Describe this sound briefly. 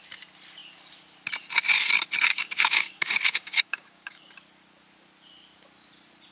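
Hard objects clicking and tapping sharply. A dense spell of quick clicks comes first.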